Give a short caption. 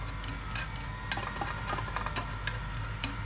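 Sliced onions, shallots and garlic sizzling in oil in a nonstick frying pan while chopsticks stir them, tapping and clicking against the pan in runs of quick clicks.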